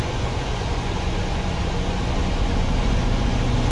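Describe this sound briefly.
Cabin noise of a MAN Lion's City 12 EfficientHybrid city bus under way: its 9-litre diesel engine running with a steady road hiss.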